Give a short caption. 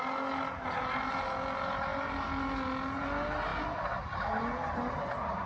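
A drift car's engine held at high revs.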